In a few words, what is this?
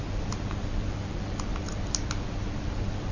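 room tone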